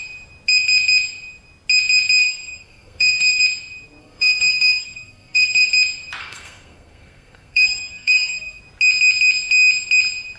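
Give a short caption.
Access-control keypad's built-in buzzer beeping over and over in a high, piercing tone.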